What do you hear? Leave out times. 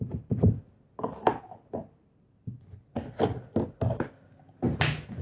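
Hands kneading, pressing flat and stretching pink slime on a wooden tabletop: irregular sticky squishes and clicks with an occasional thunk of a hand on the table.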